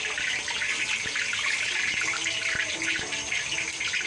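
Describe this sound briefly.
Kettle-corn cooker hissing steadily with a dense, fine crackle as the kettle heats up, still empty of corn, before popping begins.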